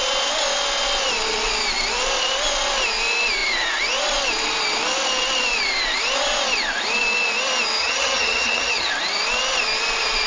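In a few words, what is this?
electric chainsaw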